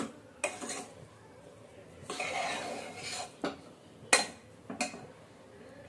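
Steel spoon stirring grated carrot and sugar in an open pressure cooker: a few sharp clinks of spoon on pot near the start, a scraping stretch a little past the middle, and the loudest clink about three and a half seconds in, followed by one more.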